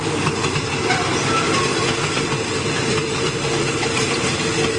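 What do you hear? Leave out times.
A passenger train rolling past on the near track.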